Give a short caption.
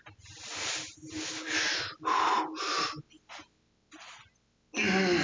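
A man's heavy, rapid breathing from the effort of a set of squats.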